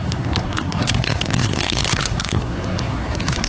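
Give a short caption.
Plastic candy wrapping crinkling and crackling as it is handled.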